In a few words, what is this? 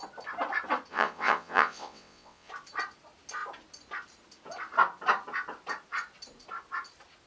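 chicken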